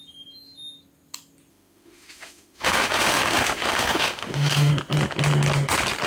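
Clear plastic zip bag crinkling and rustling as a hand rummages through the knives inside it, starting suddenly about two and a half seconds in, with many small crackles.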